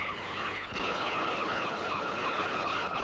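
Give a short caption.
A flock of gulls calling over one another: many short, repeated calls overlapping into a continuous chatter.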